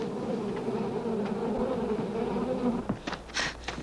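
A steady buzzing hum with a slightly wavering pitch that stops about three seconds in, followed by a few short, sharp knocks.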